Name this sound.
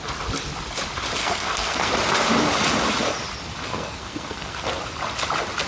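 dog splashing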